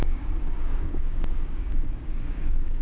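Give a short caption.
Wind buffeting the microphone of a bicycle-mounted action camera while riding, a steady heavy rumble, with scattered sharp clicks and rattles.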